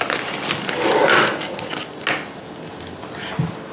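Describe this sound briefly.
A few short knocks and clicks of small objects being handled on a kitchen counter and table.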